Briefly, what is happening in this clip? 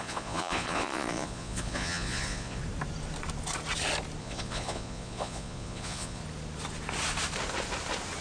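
Handling noises.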